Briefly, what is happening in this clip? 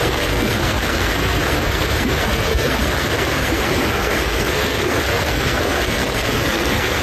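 Shallow river running over rocks through a small riffle, a steady babbling and splashing of water.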